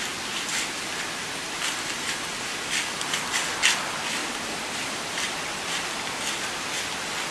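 Dry fallen leaves crunching and rustling in short, irregular steps as a whitetail doe walks through the leaf litter, over a steady background hiss.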